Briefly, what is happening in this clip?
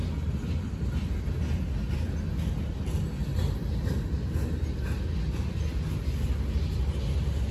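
Freight cars of a long manifest train rolling past close by: a steady, loud low rumble of steel wheels on rail, with faint clicks running through it.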